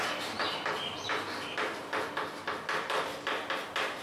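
Chalk writing on a blackboard: quick taps and scratchy strokes, several a second at an uneven pace, with a few short high squeaks of the chalk about a second in.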